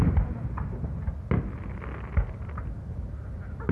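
Aerial firework shells going off in a string of sharp bangs over a low rumble. The loudest come about a quarter second in, at a second and a half, and near the end.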